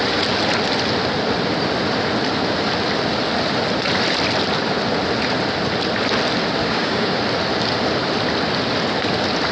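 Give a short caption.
Fast, shallow mountain river rushing over rocks, a steady loud noise.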